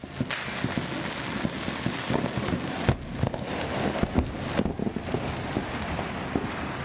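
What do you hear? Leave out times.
Many firecrackers and fireworks going off at once, near and far, in a dense, unbroken crackle of pops and bangs.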